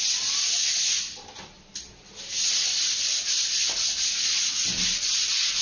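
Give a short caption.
Hand scrubber scrubbing wet ceramic floor tiles in rapid back-and-forth strokes, with a few short breaks.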